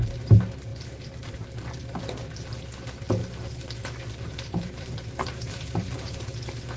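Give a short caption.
Food sizzling as it fries in a pan, with scattered knocks and clicks of a spatula.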